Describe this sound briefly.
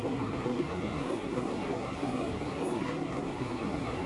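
Electric commuter train running at speed, heard from inside the passenger car: a steady rumble of wheels on rails.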